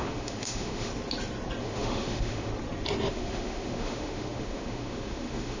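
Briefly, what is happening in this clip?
Plastic LEGO bricks being handled and pressed together, giving a few sharp separate clicks with light plastic rattling between them.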